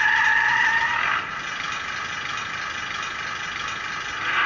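Diesel shunter engine sound from the Hornby Ruston 48DS model's DCC sound decoder, idling through the model's tiny onboard speaker and sounding thin and tinny. About one and a half seconds in it drops quieter, and it swells briefly near the end.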